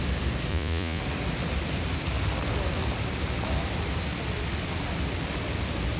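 Indoor fountain: thin water jets falling and splashing steadily into a shallow pool, an even rush of water.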